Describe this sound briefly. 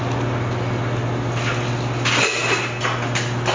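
A shaken cocktail is strained from a metal shaker into a highball glass over ice.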